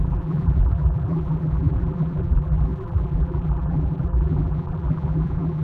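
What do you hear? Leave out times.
Road and engine noise of a car at highway speed heard from inside the cabin: a steady low rumble while driving through a tunnel.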